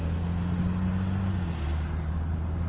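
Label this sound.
diesel locomotive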